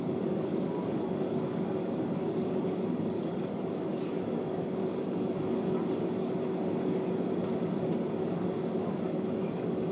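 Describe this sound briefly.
Jet airliner's engines running at taxi power, heard inside the passenger cabin as a steady hum with one constant droning tone.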